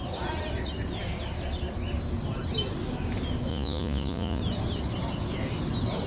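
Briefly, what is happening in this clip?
Towa-towa finches (chestnut-bellied seed finches) singing: a fast, continuous run of short, sweeping whistled and chirped notes.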